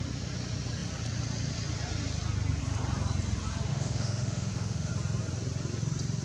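Low, steady engine hum of a distant motor vehicle, swelling through the middle and easing off again, with a couple of faint, short, high rising chirps.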